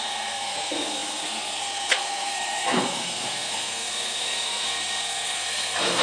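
Electric household water pump running steadily with a motor whine. A sharp click comes about one and a half seconds in, and short knocks and rustles come around two and a half and five and a half seconds in.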